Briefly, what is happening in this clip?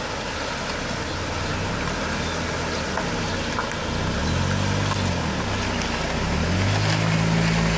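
Minivan engine running as the van drives out of a shallow river ford and past at close range. Its note rises and falls and is loudest as it passes, over the steady rush of water flowing across the ford.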